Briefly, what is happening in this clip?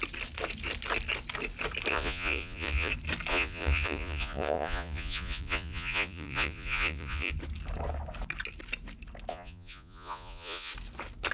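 Close-miked chewing of a full mouthful of food.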